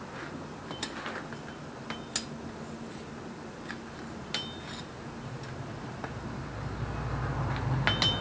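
Light metallic clinks of blacksmith's tongs against a glowing steel block, about eight scattered clicks that ring briefly, two close together near the end. A low hum builds under them over the last few seconds.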